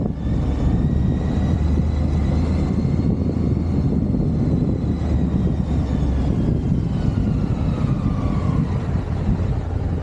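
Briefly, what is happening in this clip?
Motorcycle engine under way.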